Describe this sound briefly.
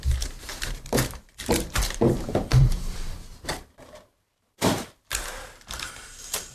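Sealed packs of Bowman Draft Jumbo baseball cards being torn open by hand: a run of ripping and crinkling of the pack wrappers in separate bursts, with a few knocks as packs and cards are handled.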